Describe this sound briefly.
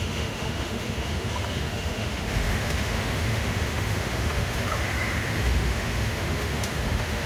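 Heavy, steady rain falling on trees and tiled roofs, with wind gusts rumbling on the microphone.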